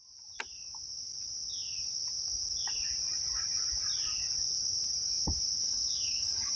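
Steady high-pitched insect chorus that fades in at the start and holds, with a short falling call repeating every second or so. A single click comes early and a low knock about five and a half seconds in.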